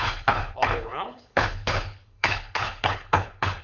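Mallet tapping along a thin wooden strip laid over a plywood board, quick taps about three to four half a second in two runs with a short pause in the middle. The taps press protruding screw tips into the strip to mark where its pilot holes go.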